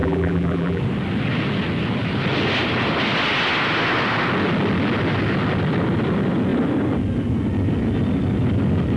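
Jet aircraft engines at takeoff power: a steady rushing noise with a higher hiss that swells midway, then a shift in tone near the end.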